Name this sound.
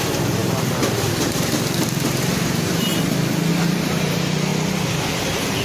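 vehicle engine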